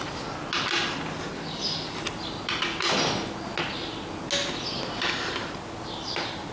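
Click-type torque wrench with a ratchet head tightening engine connecting-rod cap bolts to 24.5 N·m: about ten sharp metallic clicks at irregular intervals as the ratchet is worked and the wrench releases at torque.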